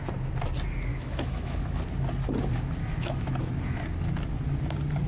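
Light, irregular scraping and ticking as blistered, paint-stripper-softened paint is scraped and flaked off a car body panel, over a steady low machine hum.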